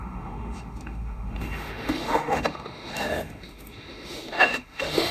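A toothless eater gumming and chewing a mouthful of creamy pasta: soft, irregular, wet mouth sounds, with a couple of sharper clicks near the end.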